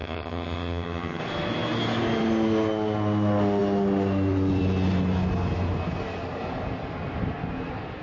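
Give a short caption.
Air Tractor AT-502B crop duster's PT6A turboprop and propeller passing low overhead.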